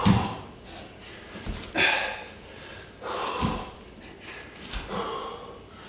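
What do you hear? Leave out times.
A man breathing hard from the exertion of burpees.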